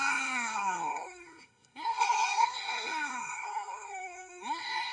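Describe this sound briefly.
Two cats caterwauling at each other in an angry face-off: long, drawn-out, wavering yowls that overlap and slide down in pitch.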